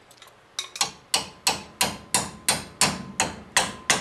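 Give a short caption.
Hammer striking a steel punch held against a rusted brake caliper on a Mercedes W114, with a metallic ring: a few spaced blows.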